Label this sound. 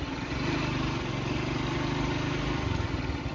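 vehicle engine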